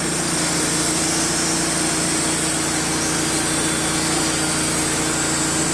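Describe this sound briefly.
Wood-Mizer LT15 GO portable bandsaw mill running steadily, its engine under load as the band blade saws a pine log.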